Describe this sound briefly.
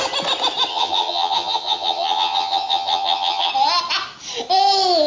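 A baby laughing hard.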